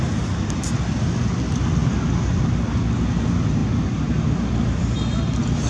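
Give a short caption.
Steady outdoor rumble of road traffic after a brief dropout at the cut.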